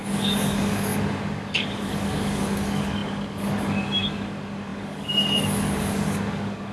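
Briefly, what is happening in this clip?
Chalk scraping on a blackboard in a run of drawing strokes as circles are traced, with a few short high squeaks and a couple of sharp taps, over a steady low hum.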